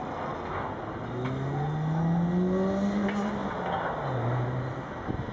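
Road traffic noise, with one motor vehicle's engine accelerating. Its pitch rises over about two seconds, then drops lower for a moment as it pulls away.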